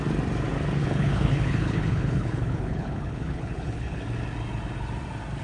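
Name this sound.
vehicle engine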